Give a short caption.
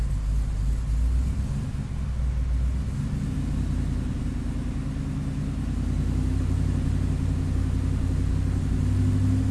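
Ford SVT Lightning's cammed, supercharged 5.4-litre V8 running at a steady raised idle, heard from inside the cab.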